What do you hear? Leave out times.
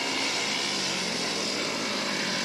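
Speedway motorcycles' single-cylinder methanol engines racing around the oval. Their pitch rises and falls again and again as the bikes drive out of the bends and sweep past.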